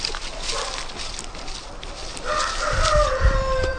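A rooster crowing once, starting about halfway through and lasting about a second and a half, its pitch falling slightly. Under it, scattered light crackles of dry twigs and grass.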